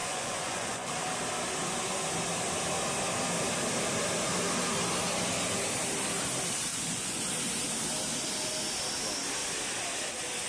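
Heavy rain and floodwater hissing steadily, with a bus driving through the flooded road: its engine and the spray of water swell about midway and fade after.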